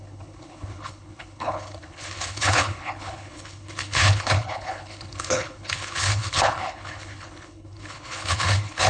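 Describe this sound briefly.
Chef's knife chopping fresh spinach on a wooden cutting board.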